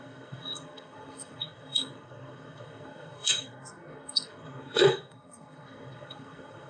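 Small plastic clicks and taps of a cable connector being handled and pushed into an Ender 3 Pro's X-axis limit switch. A few light ticks lead up to two louder clicks a little past the middle, the second duller, like a small knock.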